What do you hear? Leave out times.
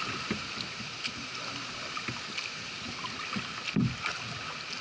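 Kayak paddle strokes in floodwater.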